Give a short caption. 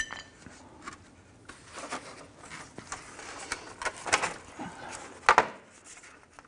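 Irregular clicks, taps and knocks of hard plastic grille parts and a screwdriver as the grille, its emblem and trim bezel are pried apart and handled.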